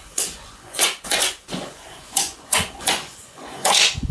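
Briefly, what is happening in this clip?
Small magnetic balls clicking and snapping together as strips of them are pushed side by side into a flat sheet: an irregular string of sharp clicks, with a few louder snaps.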